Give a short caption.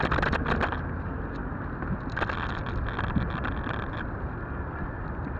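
Steady rumble of wind and road noise from a moving vehicle, picked up by a small spy camera's microphone.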